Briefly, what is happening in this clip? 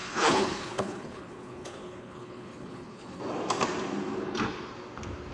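Kitchen cabinet drawers sliding open and shut on their runners, each stroke ending in a knock.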